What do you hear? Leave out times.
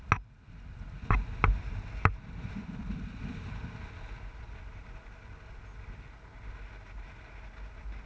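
A car driving slowly on a rough road.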